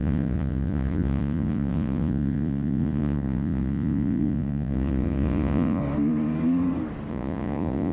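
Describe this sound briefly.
Dirt bike engine ridden over a rough track, its pitch rising and falling over and over as the throttle opens and closes.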